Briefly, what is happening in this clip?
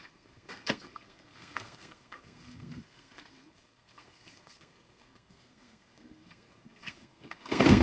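Kizer Dorado linerlock folding knife being handled and its blade opened and closed: scattered clicks and snaps of the blade and lock, with rubbing of the hand on the handle.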